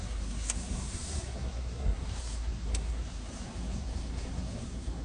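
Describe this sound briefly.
Peugeot Rifter diesel engine running low and steady, heard inside the cabin as the van moves off without throttle on its newly fitted clutch kit. The clutch takes up smoothly with no judder. A few light clicks sound over the hum.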